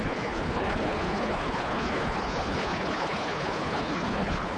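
River water rushing and churning over rocks right at the microphone, a loud, steady rush.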